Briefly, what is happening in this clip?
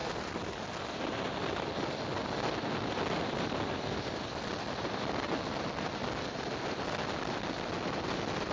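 Wind rushing over a microphone held out of a moving train's window, mixed with the train's steady running noise.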